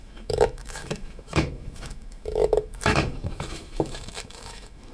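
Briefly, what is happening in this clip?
Plastic and rubber parts of a Makita DX01 dust extraction attachment being handled and fitted together by hand: irregular clicks, knocks and rubbing, with a few sharper snaps.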